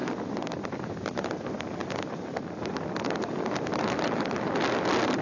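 Wind buffeting the microphone: a loud, steady rush of noise, heaviest in the low range, with many small crackles scattered through it.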